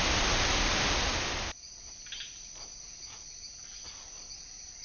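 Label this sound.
insects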